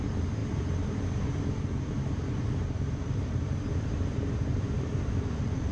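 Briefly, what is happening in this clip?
Piper Pawnee tow plane's engine and propeller droning steadily, heard from inside the cockpit.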